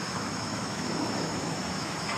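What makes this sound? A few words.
insects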